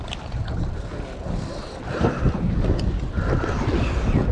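Wind buffeting the microphone aboard a fishing boat at sea, a steady low rumble with no clear single event.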